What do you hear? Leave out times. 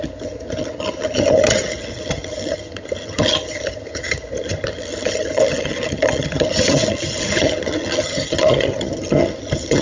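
Cardboard retail box of a Remington iLight IPL hair-removal device being handled and turned over by hand: irregular rubbing and scraping of cardboard with scattered sharp knocks and taps.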